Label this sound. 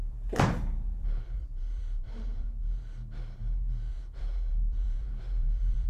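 breathing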